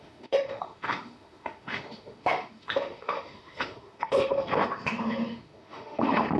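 Close-miked gulping as a man chugs a clear ion drink straight from a plastic bottle: a steady run of loud separate swallows, about three a second, starting about half a second in.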